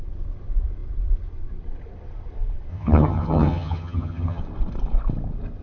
Wave Organ sounds recorded with a Zoom